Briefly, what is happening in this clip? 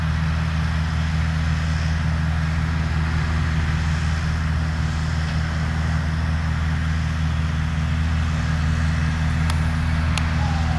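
A John Deere 3050 tractor driving a trailed forage harvester, with a Ford 6640 tractor running alongside, makes a steady low drone of engines and machinery at work in grass silage.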